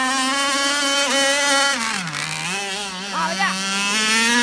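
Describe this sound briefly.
RC powerboat driven by a converted two-stroke chainsaw engine, running at high revs.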